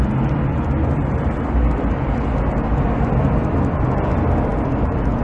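A steady low rumble of a running engine or vehicle, without clear changes in pitch.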